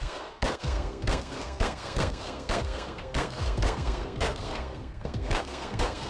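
Glock 22 .40 S&W pistol firing rapidly, starting about a third of half a second in: about a dozen loud shots at an uneven pace of roughly one to two a second, each with a brief ringing echo.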